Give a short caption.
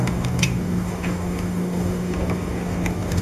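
Scattered faint clicks and taps of hand handling as a replacement speed sensor and its cable are fed in at a motorcycle's rear brake caliper bracket.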